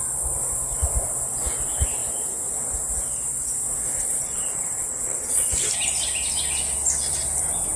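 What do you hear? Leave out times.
Woodland ambience: a steady high-pitched insect drone with songbirds chirping and calling.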